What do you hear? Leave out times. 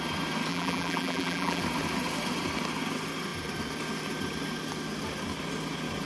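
Electric stand mixer running with its attachment turning in an empty stainless steel bowl: a steady motor whine over a low mechanical hum.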